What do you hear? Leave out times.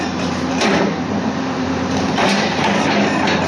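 Hyundai crawler excavator's diesel engine running steadily while its steel bucket digs into broken concrete and brick rubble, with several sharp knocks and clatters at irregular intervals as the bucket strikes the debris.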